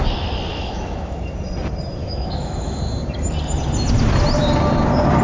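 Small birds chirping over a steady outdoor background hum, with a brief swelling whoosh at the start and another about four seconds in.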